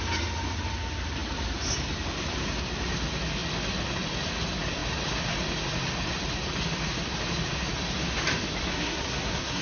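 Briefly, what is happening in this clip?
Norfolk Southern freight train passing at speed behind three diesel-electric locomotives.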